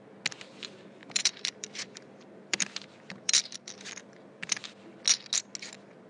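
Poker chips clicking and clacking together in irregular sharp clicks, some single and some in quick little runs, over a low steady hum.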